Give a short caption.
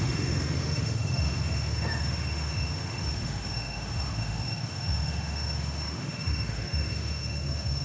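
Outdoor wind buffeting the microphone as an uneven low rumble, over a steady high-pitched whine.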